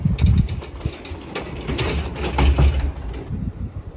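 Loaded steel-mesh utility wagon being pulled along: wheels rumbling and the load rattling and clattering unevenly. It changes abruptly about three and a half seconds in.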